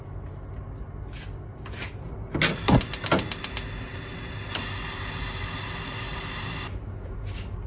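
Gas stove burner being lit: a quick run of igniter clicks about two seconds in, then the burner flame hissing steadily for about three seconds before it cuts off.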